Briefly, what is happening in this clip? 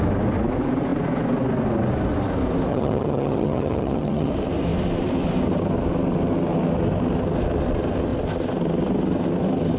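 Coast Guard MH-65 Dolphin helicopter hovering close overhead: loud, steady rotor and turbine noise whose pitch wavers up and down.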